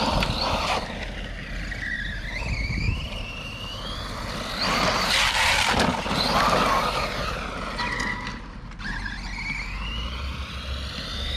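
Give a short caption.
Electric RC trophy truck on a 3S LiPo, its motor whining up and down in pitch as the throttle is blipped and released, with tyres scrabbling on dirt.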